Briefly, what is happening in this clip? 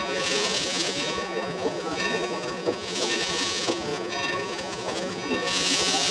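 Steam locomotive No. 30, a 2-8-2 Mikado, chuffing with its exhaust, heard from a passenger car down the train. The beats come steadily closer together as the train picks up speed, over the rumble of the cars rolling on the rails.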